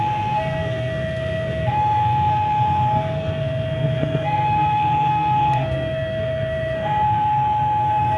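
Level-crossing warning alarm sounding a steady two-tone high-low signal, each tone held about a second and a quarter, over the low diesel rumble of an approaching CC 201 locomotive.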